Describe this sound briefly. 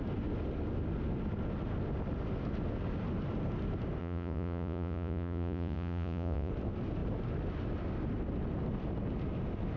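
Triumph Tiger 1200 motorcycle cruising at highway speed: a steady rush of wind on the microphone over the drone of engine and tyres, with a faint steady whine.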